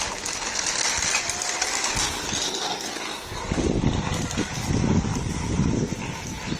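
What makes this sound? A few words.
songbird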